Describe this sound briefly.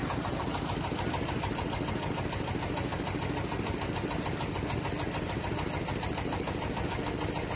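Wooden passenger boat's inboard engine running steadily under way, close by in the cabin, a fast even chugging that runs without a break.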